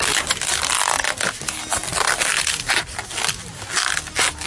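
A long latex modelling balloon being twisted and handled right at the microphone: rubber rubbing and squeaking against the hands in a string of irregular bursts.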